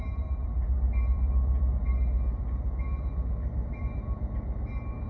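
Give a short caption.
Amtrak F40PH diesel locomotive's EMD 645 two-stroke V16 engine running steadily as the locomotive creeps along the track, its bell ringing in a steady, even rhythm.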